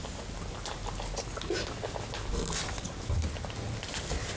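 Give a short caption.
Seven-week-old Nova Scotia Duck Tolling Retriever puppies moving about in wood shavings and bedding: scattered light clicks, scratches and rustles, with a few short squeaks.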